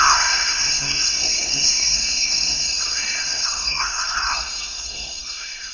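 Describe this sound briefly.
Rainforest ambience.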